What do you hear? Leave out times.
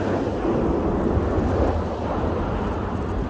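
City road traffic heard from a moving bicycle, over a constant low rumble.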